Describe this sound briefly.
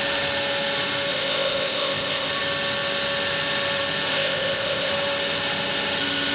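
CNC router spindle running and cutting a wood panel: a steady machine whine over a rushing noise, its pitch shifting abruptly several times as the cut goes on.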